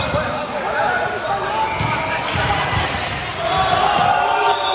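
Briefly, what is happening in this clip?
Volleyball players' voices calling and shouting across a large hall, some calls held long.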